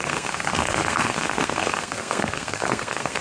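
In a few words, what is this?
rain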